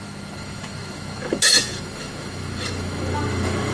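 Metal tweezers set down on a hard worktop with a single sharp clink about one and a half seconds in. A low hum swells in near the end.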